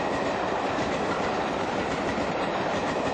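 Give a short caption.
Birds chirp over quiet lineside air as a Class 47 diesel locomotive approaches, its engine growing steadily louder.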